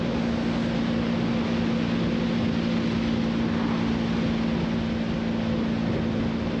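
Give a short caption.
Motorcycle engine running at a steady cruise, a constant drone that holds one pitch, with wind rushing past.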